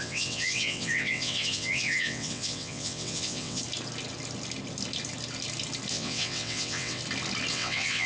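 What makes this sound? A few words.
urination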